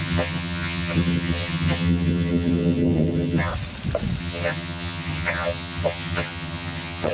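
Chicken liver with chilli frying in a pan, with a steady sizzle, scattered sharp knocks of the knife and spatula, and a stretch of louder stirring rustle about one and a half seconds in.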